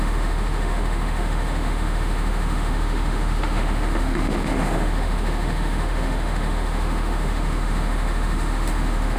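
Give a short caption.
Hyundai mini excavator's diesel engine running steadily as the machine works its way off a flatbed truck deck.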